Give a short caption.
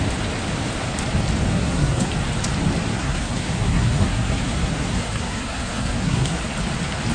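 Steady rain.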